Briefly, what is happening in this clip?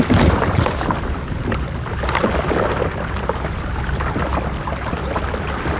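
Fast-flowing canal water rushing and sloshing around a small floating boat.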